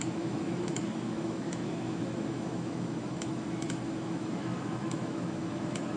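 Computer mouse clicking at an irregular pace, some clicks in quick pairs, over a faint steady hum.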